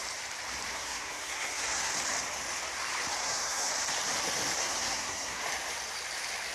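Steady wash of choppy sea water, with wind rumbling on the microphone.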